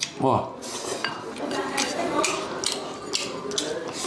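A spoon scraping and clicking against a ceramic rice bowl as rice is scooped up and eaten, with about six sharp clicks. A short exclamation, "wa!", comes about half a second in.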